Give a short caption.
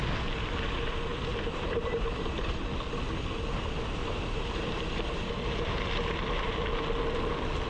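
Gravel bike rolling along a forest trail: a steady rumble of 38 mm Panaracer GravelKing SS tyres on gravel, mixed with wind rushing over the action camera's microphone.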